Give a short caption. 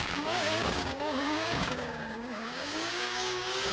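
Drift car engine revving.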